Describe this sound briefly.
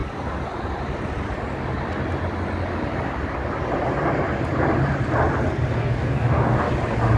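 Jet engines of a twin-engine business jet roaring as it climbs out after takeoff and passes overhead.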